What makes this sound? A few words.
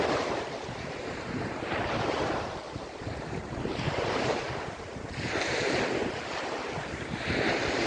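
ocean waves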